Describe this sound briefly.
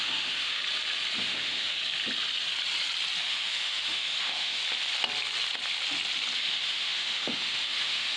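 Climbing perch (papuyu) frying in hot oil: a steady sizzle with small pops and spatters scattered throughout.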